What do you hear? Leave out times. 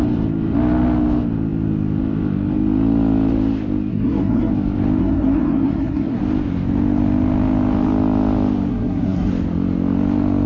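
Yamaha WR155 dirt bike's single-cylinder engine running hard off-road. Its pitch dips and climbs back several times as the throttle is eased and reopened.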